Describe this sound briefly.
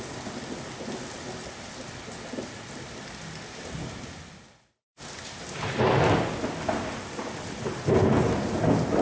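Thunderstorm: thunder cracks rolling off into rumbles over steady rain.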